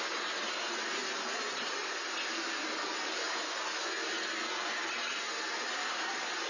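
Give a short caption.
Model steam locomotive running round a model railway layout: a steady whirring hiss from its small electric motor and its wheels on the metal track.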